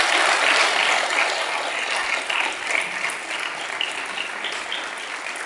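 Audience applauding, loudest at the start and slowly fading away.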